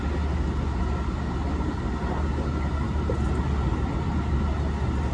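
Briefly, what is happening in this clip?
Running noise heard from inside the cabin of a Hankyu 2300 series electric train at speed: a steady rumble of wheels on rail.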